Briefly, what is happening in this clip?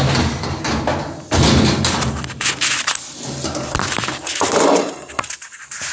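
Thunks and sharp knocks with stretches of scraping noise as a top-load washing machine is shifted and handled.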